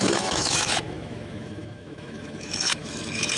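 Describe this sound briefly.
Plastic toy scraped and crackling against concrete as it is handled.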